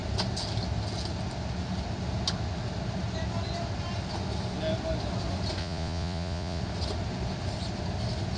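Steady low rumble of a vehicle idling, heard from inside a car's cabin, with a few sharp clicks and faint voices in the background.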